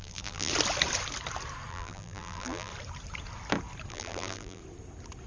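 Water splashing and dribbling beside a kayak as a red drum is let go from a lip grip and swims off, with a few light knocks.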